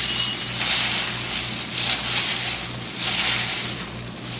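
Clear plastic food-handling gloves crinkling and raw ground beef squishing as handfuls of mince are scooped from a bowl and dropped onto the spice mixture. The sound comes as a series of irregular rustles.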